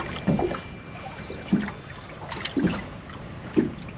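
Water lapping against a small fishing boat, with four short low sounds about a second apart.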